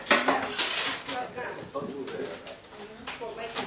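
Clattering and knocking of junk materials being handled and shifted on a tabletop: a burst of rattling near the start, then a few sharper knocks near the end, over a murmur of voices.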